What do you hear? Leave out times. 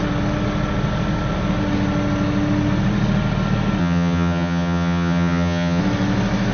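Kioti NX6010 compact tractor's diesel engine running steadily as the tractor creeps through a rocky creek crossing.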